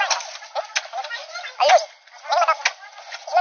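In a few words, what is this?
voice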